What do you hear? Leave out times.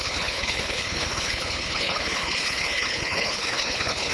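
Homemade circular sawmill running steadily, its large blade ripping a log lengthwise into planks.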